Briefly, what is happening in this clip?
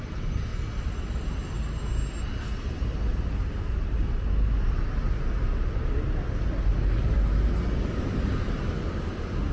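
City street traffic.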